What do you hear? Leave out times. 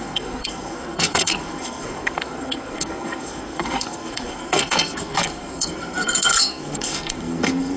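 Sharp clinks and knocks of the cast-iron hand crank of a Willcox & Gibbs sewing machine being handled against its wooden case: a few clusters of hard knocks.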